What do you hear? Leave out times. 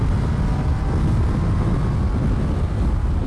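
Wind rumble on the microphone mixed with the MV Agusta Turismo Veloce 800's three-cylinder engine running under way on the move.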